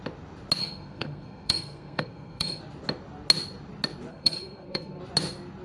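A hammer tapping a steel driver bar with light, even blows about twice a second, alternating stronger and softer, each with a short metallic ring. The blows drive a part home into the bore of a Komatsu SAA6D140E-5 engine's water pump housing.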